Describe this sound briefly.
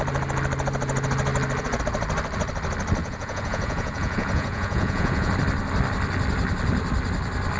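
Robinson R44 helicopter running on the ground, its main rotor turning and its piston engine running steadily.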